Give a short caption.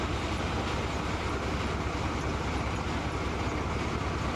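Tractor-powered paddy thresher running steadily as bundles of rice stalks are fed into its drum, a continuous even mechanical drone.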